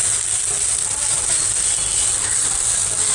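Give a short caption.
Grated fresh coconut sizzling in ghee in a nonstick pan while it is stirred and turned with a silicone spatula.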